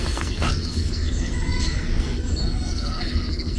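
Songbirds singing, faint scattered chirps and whistles with a short fast trill about two and a half seconds in, over a low steady rumble.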